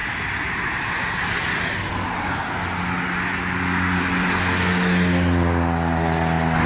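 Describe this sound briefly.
Learjet 35 business jet's two Garrett TFE731 turbofan engines running as it taxis and turns, the jet noise growing steadily louder.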